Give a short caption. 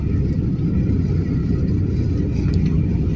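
Steady low rumble with no distinct events, the kind of noise made by wind on the microphone or a vehicle.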